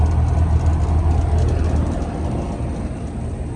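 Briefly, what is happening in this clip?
Central air conditioner condensing units running.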